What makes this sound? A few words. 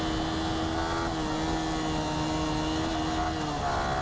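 motorcycle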